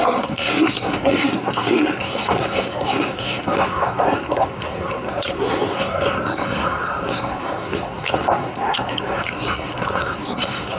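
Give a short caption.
Lay's potato chips being crunched and chewed, with fingers raking through the crisp pieces on a paper plate: quiet, irregular crackling and snapping with a few louder crunches.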